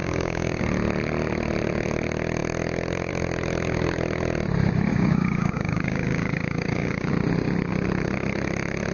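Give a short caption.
F400-class racing kart engine running flat out, heard from a camera mounted on the kart.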